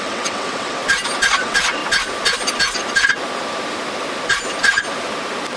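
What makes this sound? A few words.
hammer on anvil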